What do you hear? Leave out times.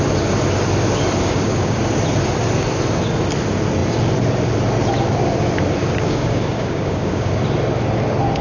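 Steady city background noise with a low rumble, like distant traffic, and a few faint ticks scattered through it.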